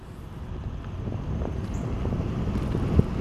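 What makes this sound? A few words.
wind noise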